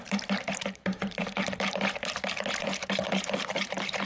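Eggs being whisked with melted butter and sour cream in a bowl: quick, rhythmic clicks of the whisk against the bowl, several a second, with a wet sloshing of the liquid batter.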